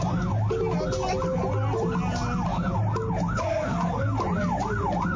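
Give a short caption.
Vehicle siren yelping.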